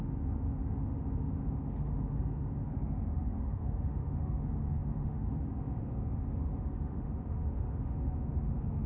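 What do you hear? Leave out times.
Steady low rumble of a car driving at an even speed, engine and tyres on the paved road, heard from inside the car.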